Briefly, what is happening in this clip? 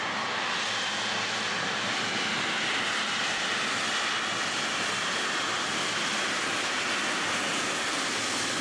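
Boeing 777 freighter's twin jet engines at taxi power as the aircraft rolls past.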